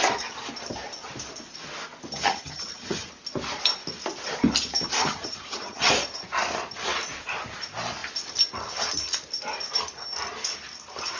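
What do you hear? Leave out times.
Two golden retrievers playing tug of war over a sock, making short, irregular dog sounds throughout.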